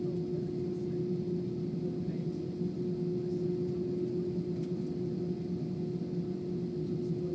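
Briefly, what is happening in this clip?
Cabin noise of a jet airliner taxiing: a steady engine and air-system drone with a constant hum tone through it.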